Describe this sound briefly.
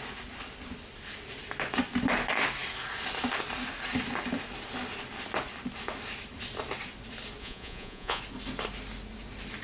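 A molded cup of pressed baking soda being crushed and crumbled between the fingers: irregular crunches and crackles, with a few louder snaps, about four in all.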